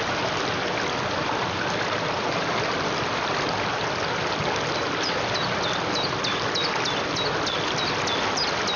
Lithuania, sitting on the tube
theres a tube under the road